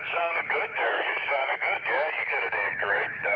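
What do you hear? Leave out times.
A voice over a handheld 2-meter FM radio's speaker, thin and cut off at the low and high ends: another station answering a call through a distant repeater.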